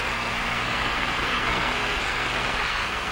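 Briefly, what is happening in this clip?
Road-construction machinery running as a steady rushing noise with a low hum.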